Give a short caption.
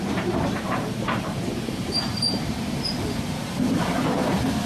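BR Standard Class 4 2-6-4T tank locomotive 80104 moving slowly at low speed, steam hissing from its open cylinder drain cocks, with irregular knocks and clanks.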